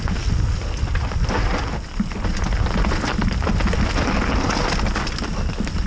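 Mountain bike descending a rough dirt trail at speed, with wind buffeting the helmet camera's microphone: tyres drumming over roots and stones and the bike's chain and frame clattering in quick, irregular knocks. A brief high squeal near the end.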